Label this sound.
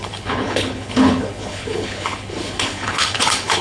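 grooming tools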